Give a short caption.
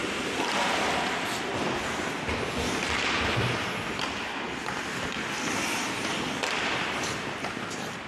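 Ice hockey play: skate blades scraping and carving the ice, with sharp clacks of sticks on the puck and the puck against the boards.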